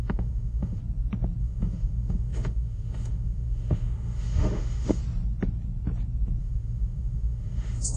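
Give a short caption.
A steady low hum with scattered soft clicks and small knocks on top.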